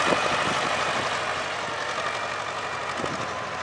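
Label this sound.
tractor engine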